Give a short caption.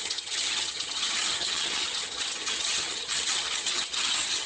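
Plastic bag of gummy candy crinkling and crackling as it is handled and torn open: a dense, continuous run of small crackles.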